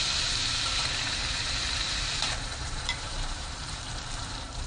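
Spice masala frying in butter and oil in a pan, a steady sizzle that slowly quietens as thick makhani gravy is spooned in. Two light clicks a little past two and three seconds in.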